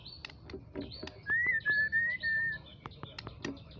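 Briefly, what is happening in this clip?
White-rumped shama of the Medan strain singing, a string of quick high chirps and sharp clicks.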